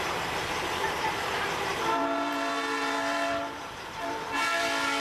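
Semi truck's air horn blown in two long blasts, each sounding several tones at once as a chord. The first comes about one and a half seconds in and the second near the end. Before the horn there is the low rumble of the truck's engine.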